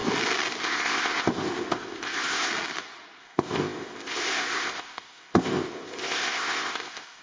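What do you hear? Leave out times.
A 19-shot consumer firework cake firing.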